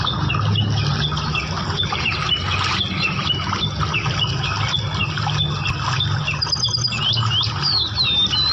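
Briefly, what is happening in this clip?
Birds chirping.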